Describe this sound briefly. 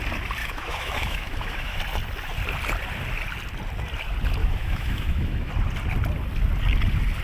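Sea water washing and splashing at the shore, with wind buffeting the microphone as a low rumble.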